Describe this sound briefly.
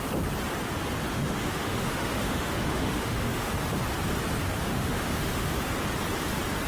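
Heavy ground-swell surf breaking over rocks and a sea wall: a loud, steady roar of churning water.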